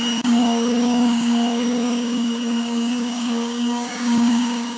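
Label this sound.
palm sander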